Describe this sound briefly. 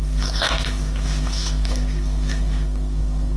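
Glossy paper pages of a CD lyric booklet being turned by hand.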